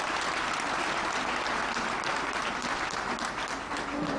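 Congregation applauding, the clapping thinning and fading near the end.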